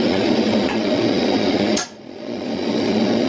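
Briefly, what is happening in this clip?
Hand hammer striking red-hot steel bar stock on an anvil, a series of forging blows drawing out tong reins, with a steady rushing noise underneath.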